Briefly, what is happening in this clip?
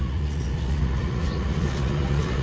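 Motor vehicle engine running steadily, its low hum gradually getting louder.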